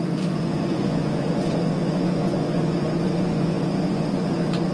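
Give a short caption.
Steady drone of a small airliner's engines heard from inside the cabin while it taxis, with a low hum and a thin whine above it.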